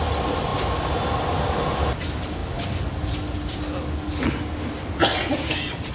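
A 15 HP electric gear motor and its gearbox turning the agitator arms of an RDF drying oven, running with a steady low hum and rumble. Some of the higher tones drop out about two seconds in, and there is a short burst of noise about five seconds in.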